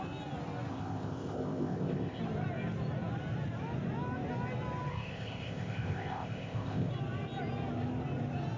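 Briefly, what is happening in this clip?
Loud, dense street-crowd noise: many voices shouting and calling over one another, with vehicle engines running underneath.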